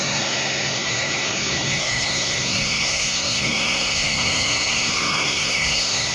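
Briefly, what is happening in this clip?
F-4 Phantom jet engine running loud during start-up, a rushing roar with high steady whines on top.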